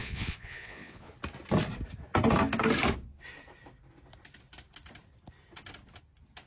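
Thumps and knocks as a compartment hatch lid is lifted off and set down, the loudest about two to three seconds in, followed by faint clicks and handling noises as the bronze seacock handle is turned shut.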